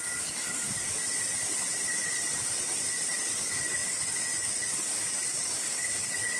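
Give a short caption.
Bandsaw mill running and sawing sengon timber into boards: a steady high hiss with a constant whine from the blade.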